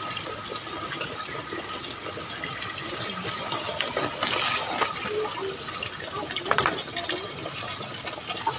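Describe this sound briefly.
Steady, high-pitched chorus of insects trilling without a break.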